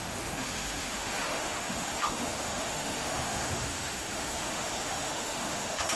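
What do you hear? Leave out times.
Reliable CGFD12-12-6 rinsing-filling-capping machine for carbonated drinks running.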